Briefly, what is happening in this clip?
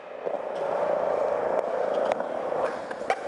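Skateboard wheels rolling on smooth concrete, a steady rolling hum.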